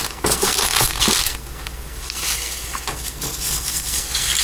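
A small plastic bag of metal light-mounting clamps rustling and clinking as it is handled and set down in a cardboard box, a few sharp clicks in the first second and a half. After that only a steady low hum.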